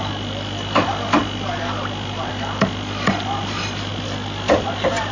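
Knife chopping skinned frogs on a wooden chopping block: about eight sharp knocks, coming singly and in quick pairs, over a steady low hum.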